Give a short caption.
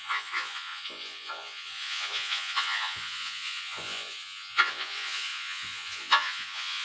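Tempe pieces with shallots and garlic sizzling in a small black wok as a metal spatula stirs them. The steady sizzle is broken about a dozen times, at irregular intervals, by sharp scrapes and clinks of the spatula against the pan.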